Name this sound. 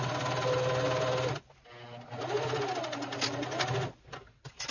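sewing machine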